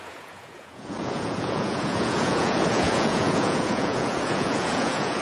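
Ocean surf: a large wave breaking, its rush of white water swelling about half a second in and holding loud.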